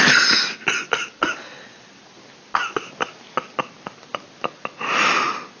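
Stifled laughter: a breathy burst of held-in laughing, then a string of short sharp puffs through the nose about two a second, and another breathy burst near the end.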